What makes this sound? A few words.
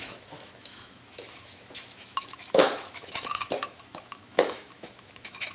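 dog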